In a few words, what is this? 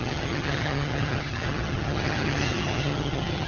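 vehicle engine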